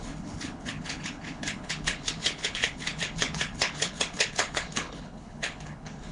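Bicycle rear wheel turned by hand, its Shimano Nexus hub's freewheel clicking in a quick, even run of about six clicks a second that grows and then fades out.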